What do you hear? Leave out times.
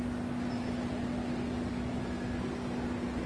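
Indoor shopping-mall ambience.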